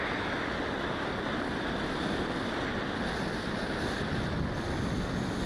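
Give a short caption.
Steady rush of wind buffeting the microphone of a moving mountain bike, mixed with the tyres rolling over a gravel and dirt track.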